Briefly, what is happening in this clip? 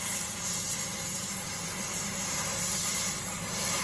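Oxy-fuel cutting/welding torch flame hissing steadily as it heats a steel horseshoe and melts a coarse Drill Tec traction rod onto it.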